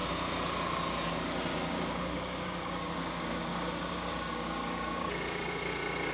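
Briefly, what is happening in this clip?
Lucas swing-blade portable sawmill's Kohler Command PRO engine running slow.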